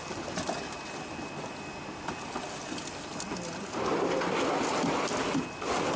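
Water splashing as large fish thrash in the shallow, netted-off corner of a pond, with workers wading among them. The splashing grows much louder about three and a half seconds in, dips briefly near the end, then picks up again.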